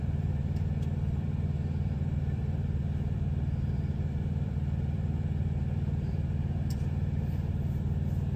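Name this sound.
truck engine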